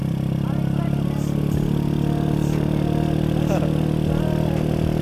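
Honda Astrea Grand's small single-cylinder four-stroke engine running steadily at cruising speed, with wind and road noise.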